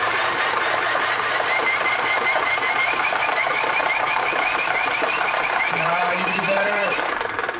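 Hand-crank generator being cranked hard: its gear train whines at a high pitch that creeps slowly higher, wavering about five or six times a second with the turns of the handle, then winds down near the end.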